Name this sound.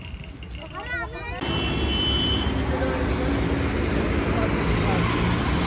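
road traffic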